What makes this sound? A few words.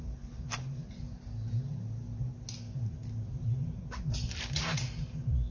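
trellis fastening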